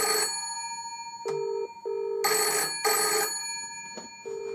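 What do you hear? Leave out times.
Bell of a cream British rotary-dial telephone ringing for an incoming call in the British double-ring pattern.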